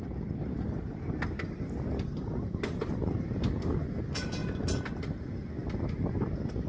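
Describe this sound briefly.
Seaton Tramway electric tram running along its track: a steady low rumble with sharp clicks from the rails.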